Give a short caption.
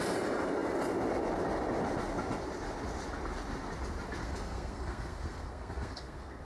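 Class 47 diesel locomotive 47739, with its Sulzer twelve-cylinder engine, approaching and passing.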